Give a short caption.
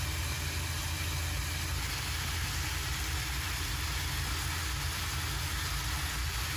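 Chunks of pork belly sizzling in hot fat in a frying pan: a steady frying hiss, with sharp crackles and spits growing more frequent in the later part as the meat browns.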